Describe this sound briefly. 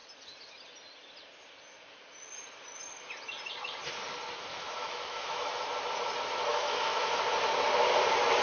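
Freight train of open coal wagons hauled by a 311D diesel locomotive approaching and passing.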